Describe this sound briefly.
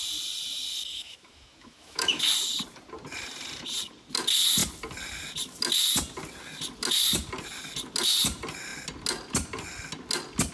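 10 hp Fairbanks Morse single-cylinder stationary engine starting after being turned over by the flywheel: a short hiss.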